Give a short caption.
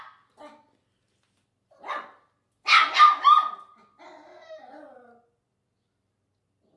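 Papillon, a small toy-breed dog, barking in sharp yaps.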